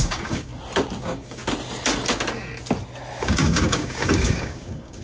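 Irregular knocks and clunks of the old air handler's cabinet and coil bumping against the wooden framing as the unit is worked loose.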